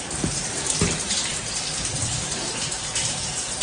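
Steady hiss of running water, like a tap or hose running, with a few faint knocks.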